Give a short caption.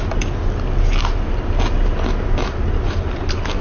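Close-miked chewing of crisp lettuce salad: wet crunching with many short, sharp mouth clicks, over a steady low hum.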